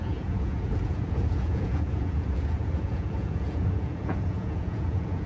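Airliner cabin noise during the takeoff roll: a loud, steady low rumble of the jet engines and the wheels running along the runway.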